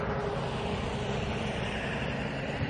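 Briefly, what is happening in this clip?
Steady wind noise buffeting the microphone, with a faint steady hum underneath.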